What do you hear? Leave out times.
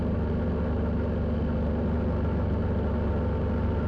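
Triumph Sprint's three-cylinder engine running at a steady cruise, picked up by a camera mounted on the bike.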